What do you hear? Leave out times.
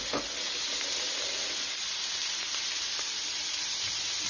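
Chicken breasts sizzling in a hot grill pan: a steady frying hiss, with a few short knocks scattered through.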